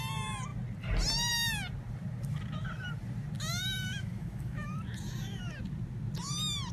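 18-day-old kittens mewing: about five loud, high-pitched cries, each arching up and falling in pitch, with fainter mews between.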